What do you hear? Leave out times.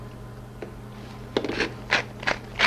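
Hand pepper mill being twisted to grind peppercorns.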